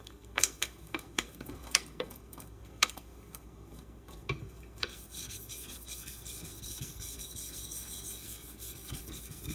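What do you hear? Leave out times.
A 4000-grit Nubatama water stone being flattened by rubbing an abrasive plate across its face.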